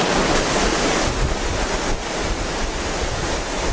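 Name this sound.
camp stove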